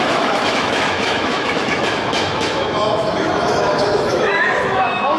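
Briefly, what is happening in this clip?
Basketball game in a gymnasium, echoing.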